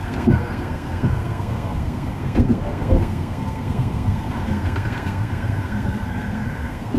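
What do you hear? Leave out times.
Passenger train running along the track, heard from inside the carriage: a steady low rumble of wheels on rails with a few louder knocks from the wheels, and a faint high whine that comes and goes.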